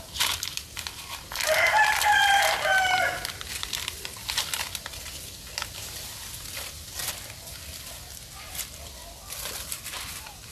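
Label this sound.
snack packet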